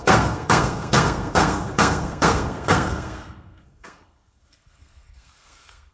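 Claw hammer driving a nail at the base of a corrugated metal sheet: about eight quick blows, two or three a second, each ringing briefly. The blows stop about three seconds in.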